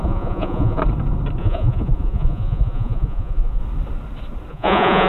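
Low, steady rumble of a car driving, picked up by a dashboard camera inside the cabin, with a few faint clicks; it fades down and about four and a half seconds in cuts abruptly to a loud, steady hiss.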